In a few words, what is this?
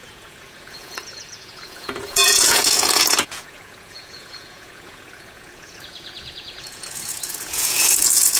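water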